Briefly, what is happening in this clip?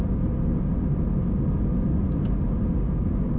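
Airliner cabin noise inside an Airbus A320.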